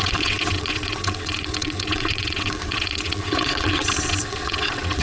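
Riding noise from a bike-mounted action camera as a wide-tyred mountain bike rolls over a snowy trail: a steady low rumble of wind and tyres, with a cluster of sharp knocks and rattles over bumps about three and a half seconds in and a loud thump near the end.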